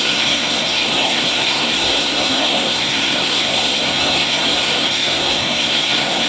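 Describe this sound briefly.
A TIG welding arc on thin stainless steel hissing steadily.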